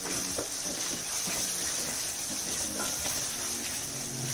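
Chopped brinjal, capsicum and tomato sizzling steadily in hot oil in a metal kadai, with a few light scrapes and taps of a wooden spatula stirring them.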